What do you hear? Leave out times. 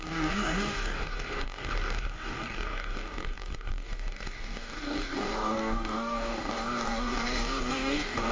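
Yamaha 85 two-stroke motocross bike engine revving hard.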